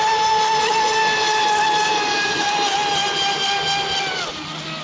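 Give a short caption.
Pro Boat Impulse 32 radio-controlled boat's brushless electric motor whining under throttle.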